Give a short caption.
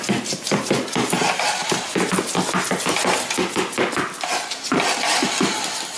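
Dense, irregular clicking, tapping and scraping on a hardwood floor from a tortoise's claws and shell and a small remote-control toy truck moving across the boards.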